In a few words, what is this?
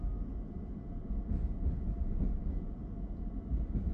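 train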